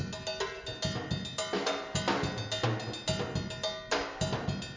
Palacio de Gobierno, Cienfuegos, Cuba - Percussionist practicing in open courtyard upstairs
A fantastic percussionist practicing in the open-air courtyard upstairs in the Palacio de Gobierno.